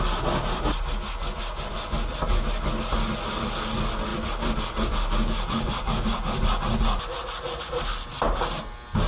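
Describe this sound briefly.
Scrub pad rubbing rapidly back and forth over a car's steel floor pan wet with cleaner.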